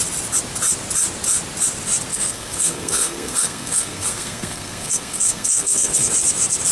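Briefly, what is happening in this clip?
Marker pen nib stroking across paper while colouring in.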